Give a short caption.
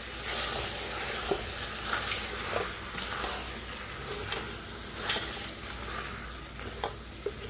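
Beef rib pieces with chopped tomato and bell pepper sizzling as they are sautéed in a pressure cooker pot, stirred with a silicone spatula that scrapes and knocks against the pot side now and then.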